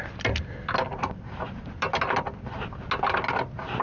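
Metal-on-metal clicks and rattles of a wrench working the seized lower control arm bushing sleeve. A few single clicks come first, then short dense clusters about a second apart.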